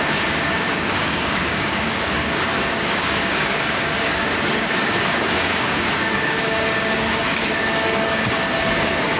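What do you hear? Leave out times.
Fully automatic horizontal hydraulic baler running, its pump and motor giving a steady whine of several tones.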